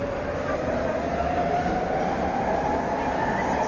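Brussels metro train heard from inside the car, pulling out of a station and picking up speed. The traction motor whine rises steadily in pitch over the loud rumble of the running train.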